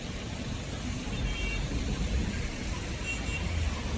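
City street traffic: a steady low rumble of passing motor vehicles, swelling a little near the end.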